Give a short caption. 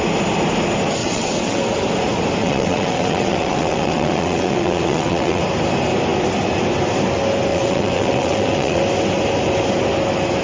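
SCA4-2 A4 paper sheet cutting and packing machine running, a steady loud mechanical drone with a constant hum-like tone.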